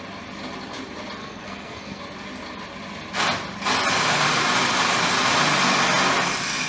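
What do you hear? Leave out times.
Floor-standing pillar drill press running and drilling into a metal part held in a drill vice.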